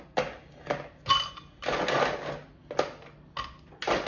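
Handfuls of ice cubes dropped into a blender jar, clattering against the jar and each other in about seven separate bursts.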